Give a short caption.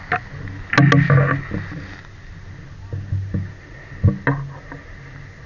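Handling noise on a chest-worn action camera: rustling with a low rumble, broken by sharp knocks.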